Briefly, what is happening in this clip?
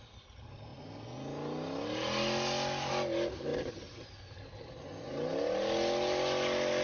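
Formula Offroad hill-climb car's engine revving hard in bursts as it claws up a steep dirt slope: two short revs.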